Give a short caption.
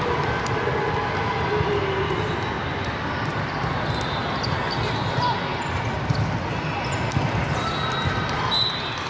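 Busy volleyball tournament hall: a steady din of many voices and balls being played across several courts.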